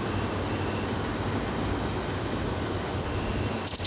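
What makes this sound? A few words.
insect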